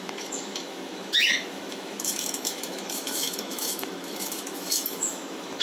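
Alexandrine parakeet giving two short, loud, harsh calls, one about one and a half seconds in and one near the end. Between them come scattered small clicks and crackles.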